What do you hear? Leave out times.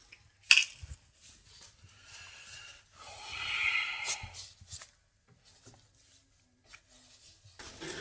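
Rustling and crinkling of an adult diaper being handled, in irregular bursts.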